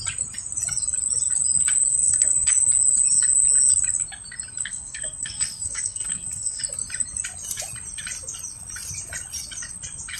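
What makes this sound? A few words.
bird chicks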